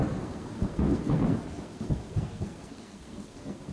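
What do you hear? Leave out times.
Steady rain falling.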